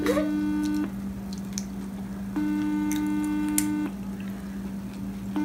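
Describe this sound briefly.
Phone ringback tone on an outgoing call, heard through the phone's speaker.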